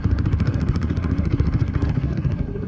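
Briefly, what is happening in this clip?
Two-wheel walking tractor's single-cylinder diesel engine chugging steadily under load while ploughing a wet paddy.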